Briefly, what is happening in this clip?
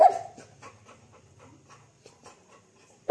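Labrador retriever barking: two short barks, a pause.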